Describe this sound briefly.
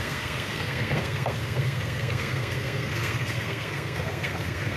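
A steady low mechanical rumble with a faint high whine running through it, broken by a few light clicks and taps.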